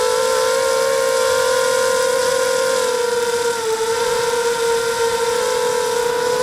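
Brushless motors and propellers of a 260-size FPV quadcopter whining steadily, heard close up from the quad's onboard camera. The pitch dips slightly about three and a half seconds in, then steadies.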